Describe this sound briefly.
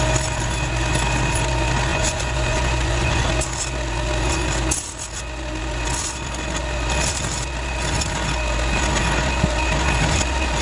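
Belt grinder running with steel being ground against the belt, a steady motor hum under the grinding.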